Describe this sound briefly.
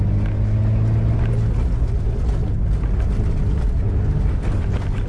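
An off-road 4x4's engine, heard from inside the cabin, pulling hard up a muddy dirt track.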